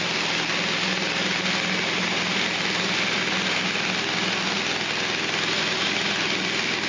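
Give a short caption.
Gasoline engine of a MechMaxx SM-26 portable band sawmill running steadily at working throttle as the band blade cuts along a log.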